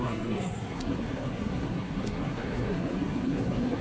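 A man's voice talking, over a steady low background rumble.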